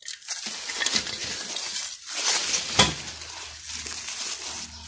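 A hand scraping and pressing loose soil and dry leaf litter, giving a rustling, crunching sound with a sharp snap about three seconds in.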